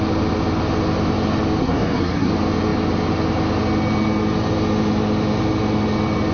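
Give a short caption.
Sawmill running steadily through a cut in a log: a continuous, loud machine drone with a steady hum that does not change in pitch.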